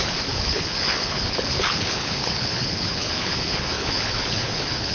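Night insects, crickets among them, chirring in a steady high drone, with a few faint clicks scattered through.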